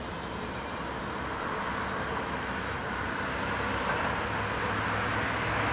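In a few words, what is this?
background noise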